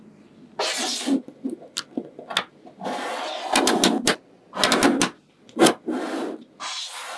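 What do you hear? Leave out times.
Small magnetic balls clicking sharply as they snap together, in quick clusters, with bursts of rattling and scraping as groups of balls are slid and pressed into place.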